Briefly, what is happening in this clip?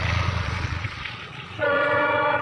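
Train horn sounding in a series of blasts: one long blast, two quick pairs of short toots, a single short one.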